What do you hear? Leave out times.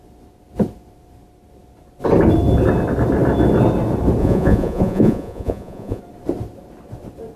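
Inside a JR Central 315 series electric train.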